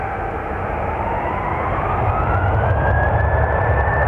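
Boeing 737-800's CFM56-7B jet engines at takeoff power on the takeoff roll: a fan whine rising in pitch over the first three seconds and then holding steady, over a low rumble that grows louder.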